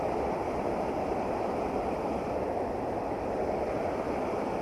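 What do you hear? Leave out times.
Fast river current churning into white water, a steady rushing noise.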